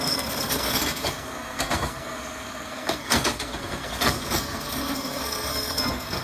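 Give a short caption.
Automated side-loading garbage truck at work: its diesel engine runs under repeated knocks and clatter from carts and trash.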